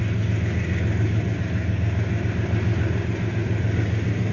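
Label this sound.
freight train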